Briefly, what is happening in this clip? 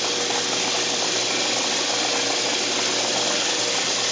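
Metal lathe running, its chuck spinning a small pulley while a boring bar opens up the pulley's bore to fit a 17 mm motor shaft: a steady motor hum with a steady high tone over the cutting noise.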